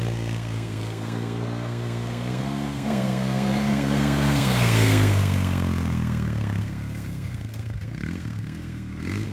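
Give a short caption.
Yamaha Raptor 250 ATV's single-cylinder four-stroke engine revving up and easing off as the quad spins donuts on a dirt road, with loose gravel and dirt spraying from the rear tyres.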